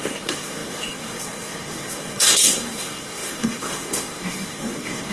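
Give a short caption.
Cutlery clinking against a dish while turmeric and coconut-oil paste is handled.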